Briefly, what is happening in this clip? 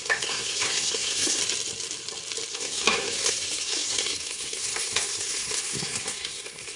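Sliced onion and garlic sizzling in hot oil in a stainless steel pot while being stirred with a spatula, with scattered light clicks of the spatula against the pot.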